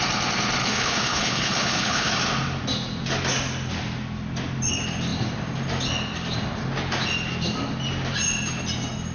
Sec., Roosevelt Rd., 大安區 - Construction noise
Construction noise
Zoom H4n
16 June 2011, ~17:00